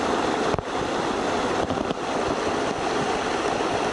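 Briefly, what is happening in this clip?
Waterfall in a mountain gorge, a steady loud rush of falling water close by.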